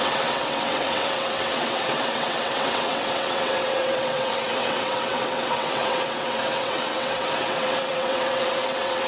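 DeWalt table saw ripping a laminate flooring plank lengthwise: the motor and blade run with a steady whine and an even cutting noise throughout the pass.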